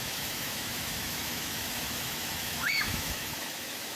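Heavy rain pouring steadily onto a flooded street. About three seconds in comes a short, high-pitched squeal that rises in pitch.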